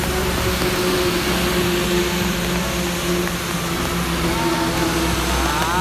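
Steady rushing road noise on a wet road with the low, steady hum of a vehicle engine running. A few short wavering, rising tones come in near the end.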